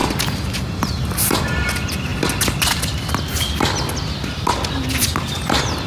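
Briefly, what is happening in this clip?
Tennis rally on a hard court: sharp pops of racket strings striking the ball.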